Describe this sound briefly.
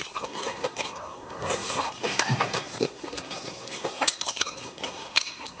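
Close-miked chewing of braised pork belly and rice: a dense run of wet mouth clicks and lip smacks, with a few longer sucking smears.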